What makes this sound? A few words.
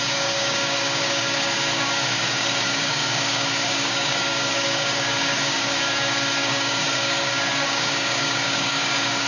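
CNC router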